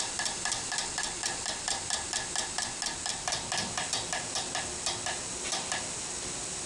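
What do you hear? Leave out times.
Airbrush robot spraying a halftone picture dot by dot.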